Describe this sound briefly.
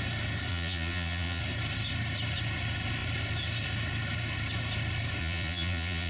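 Steady low drone of an LDE2100 (CFR class 60) diesel-electric locomotive's engine working in the distance as it approaches with a freight train, with a few faint ticks scattered through it.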